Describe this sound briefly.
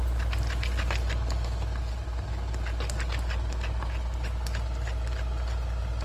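Silicone spatula stirring thick flour batter in a plastic bowl: irregular light clicks and taps as it scrapes and beats the batter smooth, over a steady low hum.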